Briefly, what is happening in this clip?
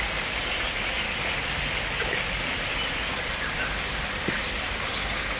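Steady outdoor background noise, a low rumble under a soft hiss, with a few faint, short high bird chirps scattered through it.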